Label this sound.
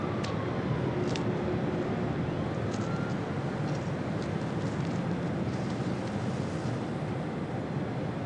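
traffic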